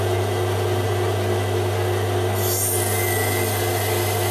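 Lapidary cabbing machine running with its water-cooled grinding wheel spinning: a steady motor hum under a wash of water spray. About halfway through a brief sharper hiss rises as the rough opal is pressed back onto the wheel to grind it.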